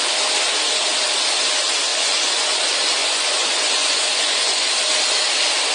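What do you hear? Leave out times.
High-pressure spray jet from a handheld nozzle blasting water or steam against metal surfaces.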